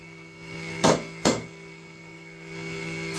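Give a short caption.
Hammer blows on wooden boards, irregular and often in pairs or quick runs, over the steady hum of a running power tool.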